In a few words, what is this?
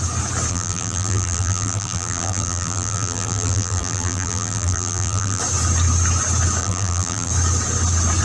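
food in pan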